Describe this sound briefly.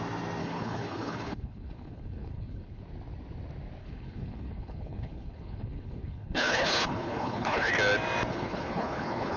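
Mil Mi-17 helicopter heard from inside the cockpit: its twin turboshaft engines and gearbox run with a steady whine of many fixed tones.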